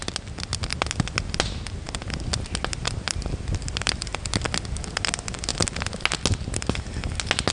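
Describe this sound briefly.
Wood fire crackling with sharp, irregular pops.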